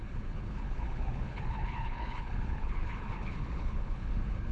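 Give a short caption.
Cabin noise inside a 2011 Chevy Volt at speed on a track: steady road, tyre and wind noise.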